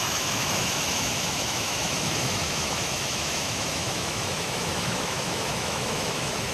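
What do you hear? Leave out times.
A small waterfall with water rushing and cascading over rock slabs.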